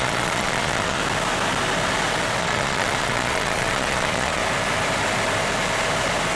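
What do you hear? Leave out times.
Helicopter in flight heard from inside the cabin: a loud, steady turbine-and-rotor noise with a constant whine on top and a fast low pulse underneath.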